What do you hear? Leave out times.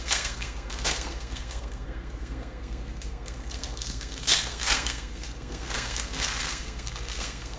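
Trading-card packs being torn open and handled.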